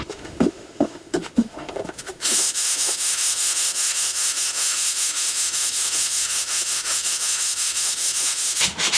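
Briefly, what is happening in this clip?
Sandpaper scraping rapidly back and forth over oak, sanding down dried grain filler.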